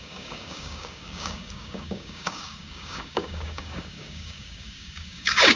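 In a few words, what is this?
masking tape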